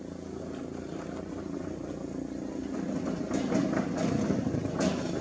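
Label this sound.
engine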